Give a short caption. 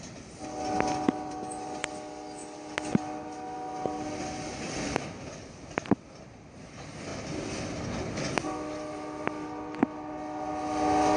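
Freight train's diesel locomotive horn sounding two long blasts.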